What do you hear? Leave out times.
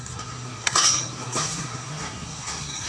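Repeated sharp metal knocks and taps at an uneven pace as the used steel oil filter canister is struck and worked on with tools, over a steady low hum.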